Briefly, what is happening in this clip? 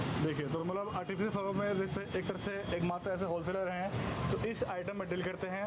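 People talking, with the steady low hum of road traffic behind them.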